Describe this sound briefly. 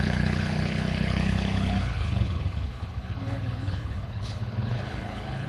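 A small motorcycle engine running and revving as the bike pulls away, rising and falling in pitch.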